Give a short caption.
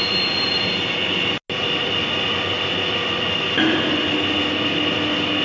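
Steady machine-shop din of running machinery, with a few light metal clinks and knocks as heavy lathe parts such as the steady rests are handled.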